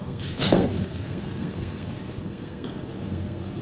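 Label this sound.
marker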